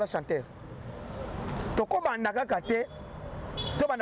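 A car passing close by on the street, its road noise swelling to a peak about two seconds in, heard between and under bursts of a man's talk.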